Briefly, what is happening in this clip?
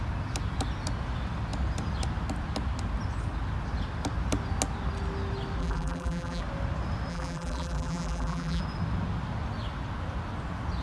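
Black woodpecker hacking into a tree trunk with its bill.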